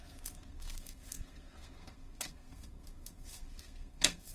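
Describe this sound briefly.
Trading card pack wrapper being torn open and crinkled by hand, with scattered clicks and taps of handling.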